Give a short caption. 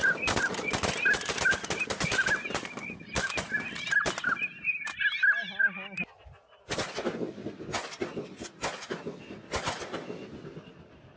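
Shotguns firing many shots in quick volleys from several guns at ducks overhead.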